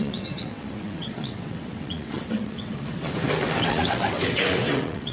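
European goldfinches giving short, high chirping calls scattered through, with a brief louder rustle about four and a half seconds in.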